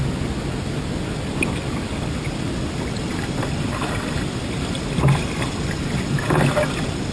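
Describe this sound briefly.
Kayak paddling in near silence: a handful of soft knocks and splashes from the paddle against the water and the kayak's hull at uneven intervals.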